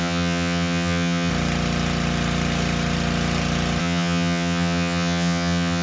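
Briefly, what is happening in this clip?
Yamaha PowerStroke 3100 PSI pressure washer running steadily, its engine under load with the hiss of the high-pressure spray.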